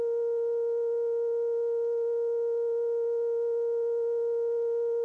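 Steady, loud test tone held at one mid pitch with faint overtones: the off-air signal a TV channel transmits after signing off for the night.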